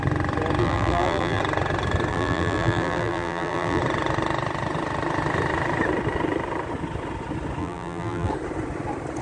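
Motorcycle engine running steadily while riding, a little quieter in the second half.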